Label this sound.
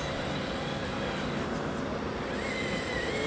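model bulldozer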